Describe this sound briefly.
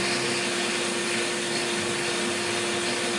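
CNC milling machine running a cut with coolant on: a steady whir and hiss carrying one constant hum-like tone, with no change in speed or load.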